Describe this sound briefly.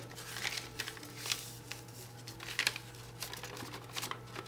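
A sheet of paper being folded and creased by hand into a paper airplane.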